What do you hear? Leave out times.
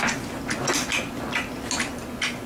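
Close-miked eating sounds: chewing and lip smacking on a mouthful of rice and pork stew, heard as irregular short wet clicks.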